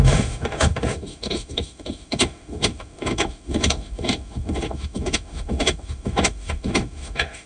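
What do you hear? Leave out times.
Hands working cables and plastic car centre-console trim.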